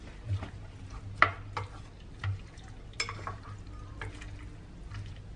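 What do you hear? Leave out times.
A utensil stirring raw buffalo meat with garlic and seasoning in a ceramic bowl, mixing in the marinade: irregular sharp clicks and taps against the bowl, over a steady low hum.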